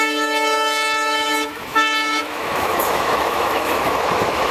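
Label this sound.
train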